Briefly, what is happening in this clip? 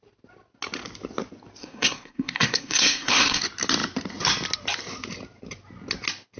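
Plastic case of a Dish Network remote being pried open along its seam with a thin tool.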